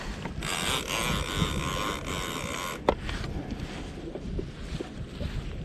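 Conventional fishing reel's drag buzzing for about two seconds as a hooked white sturgeon pulls line off the spool, then one sharp click. Low wind and water rumble runs underneath.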